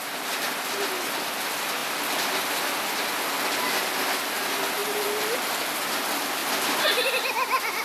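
Heavy rain falling steadily as a loud, even hiss, with a person's voice calling out near the end.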